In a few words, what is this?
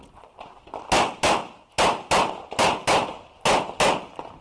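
pistol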